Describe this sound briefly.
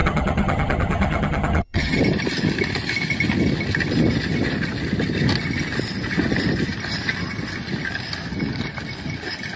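Steam traction engine running under load as it pulls a plow, with a fast, steady clattering beat.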